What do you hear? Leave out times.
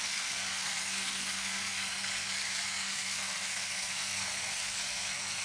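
Self-suction hammer mill running, with a loud, steady rushing hiss over a constant machine hum.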